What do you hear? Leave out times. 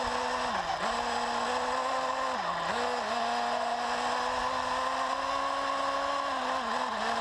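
Two-stroke nitro glow engine of an XTM Rail RC buggy, heard close-up from an onboard camera.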